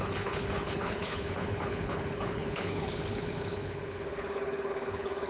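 A steady machine hum, a constant pitched drone like a running motor, with scattered clicks and knocks in the first half.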